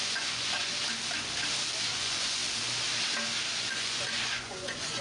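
Yakisoba noodles frying on a hot flat steel griddle, a steady sizzle with metal spatulas scraping and clicking against the plate as they are tossed and chopped. The sizzle thins out near the end.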